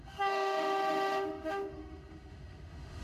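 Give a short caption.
Twin-tone air horn of an approaching WDM-3D diesel locomotive.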